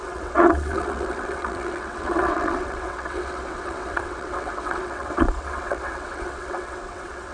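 A-class catamaran hulls rushing through the water under sail, heard as a steady, dull rush with a low rumble. Two knocks come through, one near the start and one about five seconds in.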